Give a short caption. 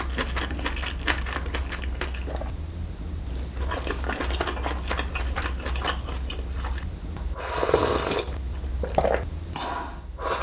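Close-miked eating sounds: wet chewing of dumplings and cold wheat noodles.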